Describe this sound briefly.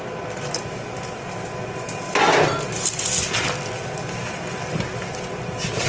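Fork scraping and knocking against a mixing bowl as it stirs flour and water together into roti dough, in irregular strokes.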